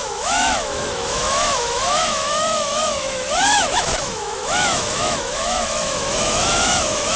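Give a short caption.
FPV racing quadcopter's four Emax 2205 2300KV brushless motors and propellers whining in flight, the pitch rising and falling constantly as the throttle is worked, with a rushing hiss of prop wash underneath.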